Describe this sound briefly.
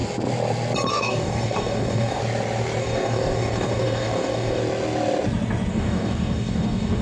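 An engine running steadily.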